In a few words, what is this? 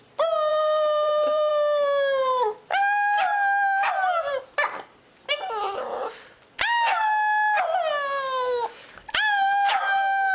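dog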